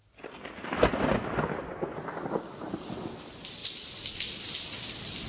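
Thunder rumbling over falling rain, the rumble loudest about half a second in and the rain hiss growing toward the end.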